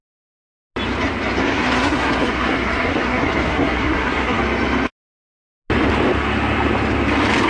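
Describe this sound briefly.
Auto-rickshaw engine running, with road and wind noise from inside its open cab as it drives through traffic.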